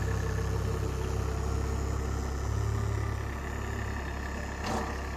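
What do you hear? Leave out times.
Solis 26 compact tractor's diesel engine running steadily while the tractor pushes snow with its front blade.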